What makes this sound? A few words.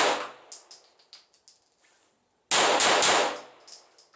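pistol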